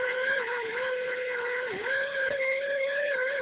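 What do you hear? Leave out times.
Husqvarna two-stroke chainsaw running at high speed while cutting into a tree stump.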